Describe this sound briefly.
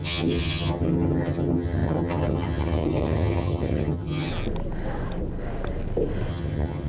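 Background noise aboard a small fishing boat on calm water, with scattered light knocks and three short bursts of high hiss.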